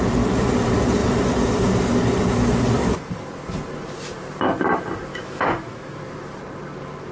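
Hot oil sizzling steadily as a doughnut deep-fries in a pan, cutting off abruptly about two and a half seconds in. Three short clinks of a glass dish knocking on a wooden table follow in quieter room tone.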